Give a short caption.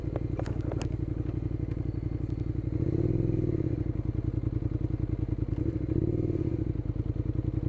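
Suzuki Gladius 400's V-twin engine running at steady low revs.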